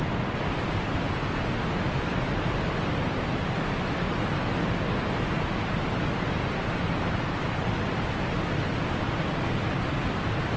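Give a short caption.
Steady, unbroken rushing noise that does not change in level.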